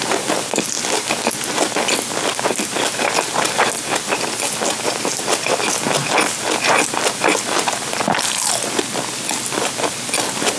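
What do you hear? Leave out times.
A person chewing food with the mouth closed.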